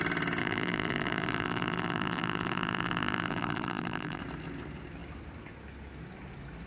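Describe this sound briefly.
Jensen 76 toy steam engine running under steam, its fast cylinder beats blending into a steady buzz.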